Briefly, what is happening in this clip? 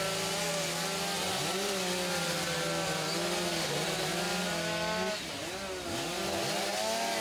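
Chainsaw cutting a roof ventilation opening over a burning house, over a steady hiss.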